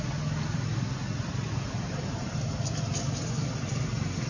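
Steady low drone of an idling engine, with a few faint high clicks about three seconds in.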